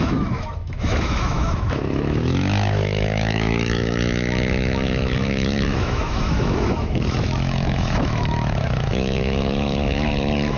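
A dirt bike revving up, its pitch climbing and then holding, and again later, with wind buffeting the microphone as the bike is ridden.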